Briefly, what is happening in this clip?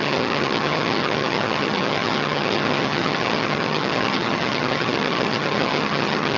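Heidelberg SORMZ two-colour sheet-fed offset printing press running steadily, a continuous dense mechanical noise with no pauses.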